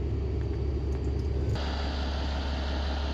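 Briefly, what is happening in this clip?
Kenworth W900 semi truck's diesel engine idling, a steady low rumble.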